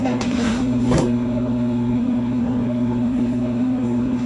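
A steady electrical hum with a low pitched drone, and a brief soft handling noise about a second in.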